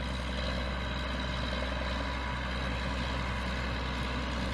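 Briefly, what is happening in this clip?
John Deere 9220 tractor's 12.5-litre six-cylinder turbo diesel engine running steadily at an even, unchanging speed.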